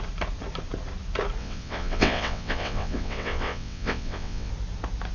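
A metal wing nut being spun by hand down a threaded rod onto a washer: faint, irregular small clicks and ticks.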